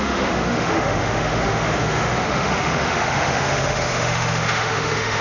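Vintage farm tractor engines running steadily as the tractors drive slowly past one after another.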